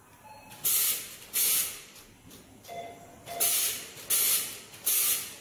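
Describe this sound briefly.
Fiber laser welding machine firing short weld shots: about fifteen brief hisses in groups of two or three, with pauses between the groups, over the steady hum of the machine and its chiller.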